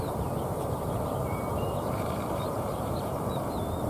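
Small birds chirping and whistling, many short calls, over a faint steady low rumble.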